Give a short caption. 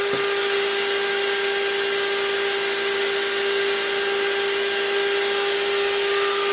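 12-volt DC server cooling fan running at 12 volts: a steady, high-pitched whine with the rush of air it pushes, holding one pitch throughout.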